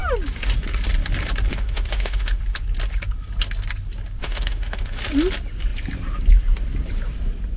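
A clear plastic pastry bag crinkling in the hands and eating sounds, with a short hummed 'mm' at the start and another brief hum about halfway through. A steady low rumble runs underneath, and a single dull thump, the loudest sound, comes a little past six seconds.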